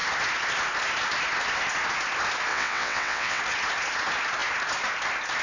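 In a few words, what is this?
applause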